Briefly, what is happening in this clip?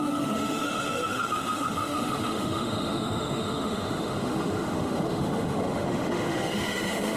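Class 360 Desiro electric multiple unit pulling away from the platform and accelerating. Its traction whine climbs slowly in pitch over the noise of the wheels on the rails.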